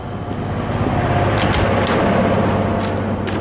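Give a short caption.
A motor vehicle passing.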